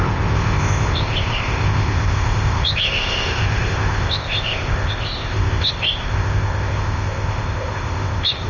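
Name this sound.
bulbul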